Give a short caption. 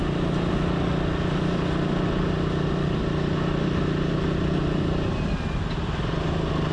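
A road vehicle's engine running steadily while under way, with road noise.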